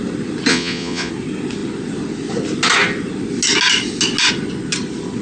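Metal clicks and clinks from a lathe's three-jaw chuck being worked with a chuck key to clamp a thin metal rod in its jaws. There are a couple of single taps, then a quick run of clinks about two and a half to four seconds in.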